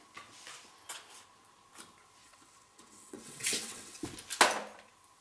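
Airless paint sprayer's plastic suction tube and intake filter knocking against a plastic paint bucket as it is lowered into the paint. A sharp click at the start, a few light ticks, then the loudest knocks about three and a half and four and a half seconds in.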